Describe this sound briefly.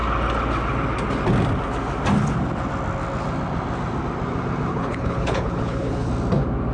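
A truck engine idling with a steady low hum, with a few knocks and clunks as the fire truck's rear compartment door is opened and the walk-in body is entered.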